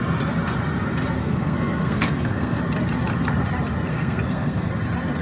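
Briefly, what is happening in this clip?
Steady low engine rumble, with a few light clicks over it.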